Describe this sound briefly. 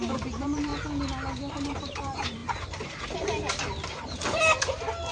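Domestic chickens clucking inside a wooden coop.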